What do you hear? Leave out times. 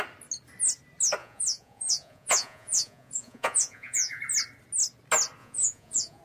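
Squirrel calls played as a hunting lure.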